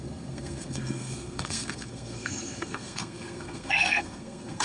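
Plastic toy Dragvisor gauntlet handled and loaded with an advent card: faint handling noise, a short rustle about three and a half seconds in, then two sharp plastic clicks as the card goes in and the visor is snapped shut, after which the sound cuts off suddenly.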